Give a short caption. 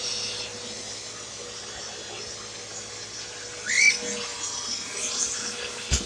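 Hoover vacuum cleaner running with a wand attachment, sucking up bird litter from a cage floor.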